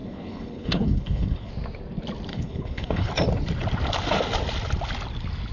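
Wind buffeting the microphone over water lapping at a small boat, with several sharp knocks and clicks as fishing gear is handled.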